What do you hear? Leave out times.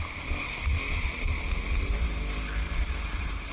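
Off-road motorcycle engine running over a rough, rocky trail, mixed with wind rumble and knocks on the microphone.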